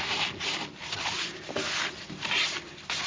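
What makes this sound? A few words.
rag wiping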